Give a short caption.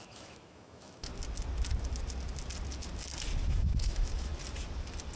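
Paint roller rolling thick enamel over the sheet-metal underside of a truck cab.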